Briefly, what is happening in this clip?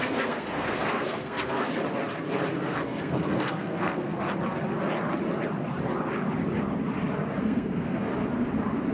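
Eurofighter Typhoon jet noise, loud throughout.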